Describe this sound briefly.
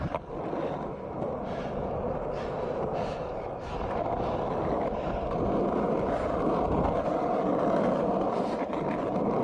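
Skateboard wheels rolling continuously over an asphalt pump track: a rough rolling rumble with a steady whine through it, swelling and easing in waves as the board pumps over the humps and through the banked turns, with scattered clicks and knocks from the board.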